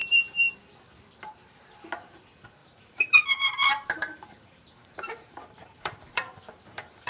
a short solo with a rusty, seizing gate handle.
Rheinfelden, Germany, 14 September 2014, 11:59